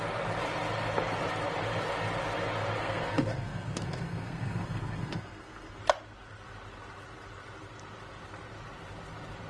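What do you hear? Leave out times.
Thick sauce bubbling hard in a frying pan.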